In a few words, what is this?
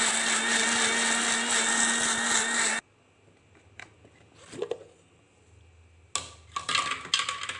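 mixer grinder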